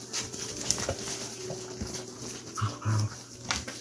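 Puppies play-fighting, with soft whimpering and a short louder vocal sound about two and a half seconds in, among scattered light clicks and scuffs.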